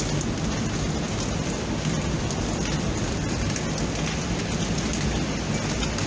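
Steady rain: an even hiss with scattered small drop ticks.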